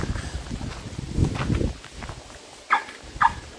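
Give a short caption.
Footsteps and handling of a handheld camera while walking on a paved road, heard as irregular low thuds and rumble.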